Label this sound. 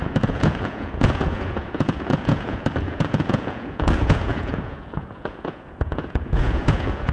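fireworks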